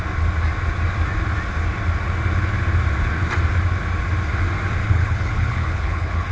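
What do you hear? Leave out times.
Quad bike (ATV) engine idling steadily.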